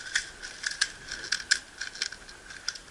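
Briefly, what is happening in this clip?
Airsoft gear being handled: irregular light clicks and rattles, over a faint steady high tone.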